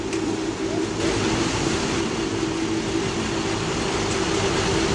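Steady motor hum and traffic noise around a filling station, growing a little louder about a second in.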